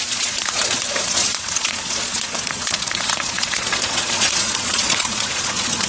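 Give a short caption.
Fried eggs sizzling on the hot enamel-coated griddle plate of a Weber Q 1000 gas grill: a steady hiss with many small crackles.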